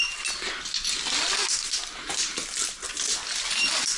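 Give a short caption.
Scrambling over cave rock: irregular scuffs and scrapes of boots and hands on stone, with light clinks of climbing gear.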